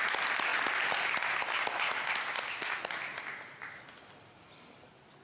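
Audience applauding, the clapping loud at first and dying away about four seconds in.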